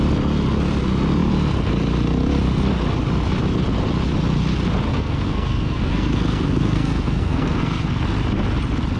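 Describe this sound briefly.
A 2016 KTM 500 EXC's single-cylinder four-stroke engine running continuously as the dirt bike is ridden off-road, its pitch rising and falling now and then with the throttle.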